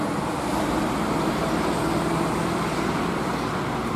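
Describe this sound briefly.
Steady road-traffic noise.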